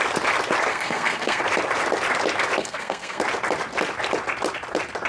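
Audience applauding, with one clapper close to the microphone standing out in a steady beat of about three claps a second; the applause dies away near the end.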